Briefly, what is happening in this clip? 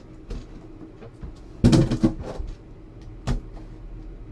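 Hands handling trading card boxes on a tabletop: a series of knocks, taps and clicks as boxes are set down, opened and lids lifted.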